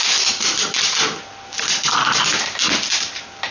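Two Bichon Frisé puppies play-fighting on a hard tiled floor: paws and claws scrabbling and clicking rapidly, with a brief puppy yap about one and a half seconds in.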